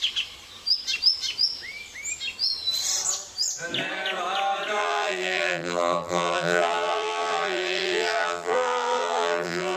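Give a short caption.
Songbirds chirping and singing in short, varied phrases and trills.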